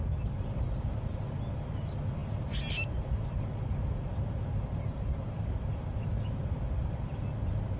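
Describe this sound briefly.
Steady low background rumble.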